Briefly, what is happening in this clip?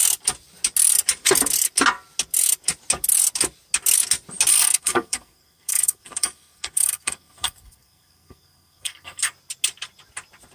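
Ratchet wrench clicking in bursts, turning a Toyota 22R-E engine over by hand with its valvetrain exposed.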